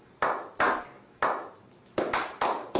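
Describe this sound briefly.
A slow clap from a small group.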